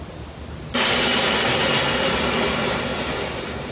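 A person's long, slow exhale through the mouth as part of a deliberate deep breath. It comes suddenly about a second in, after a short held pause, and fades gradually over the next few seconds.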